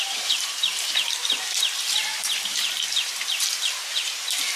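Birds chirping continuously in short, quick downward-sliding notes, several a second, with scattered faint clicks and squishes as fingers mash cooked eggplant into rice on a metal plate.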